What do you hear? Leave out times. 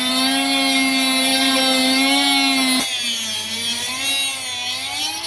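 Rotary tool fitted with a small cut-off wheel spinning up and running at a steady high whine.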